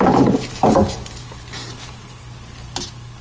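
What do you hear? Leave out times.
Gloved hands unscrewing a threaded PVC drain fitting from the outlet of a plastic AC condensate drain pan: irregular clicks and scrapes of plastic threads and handling.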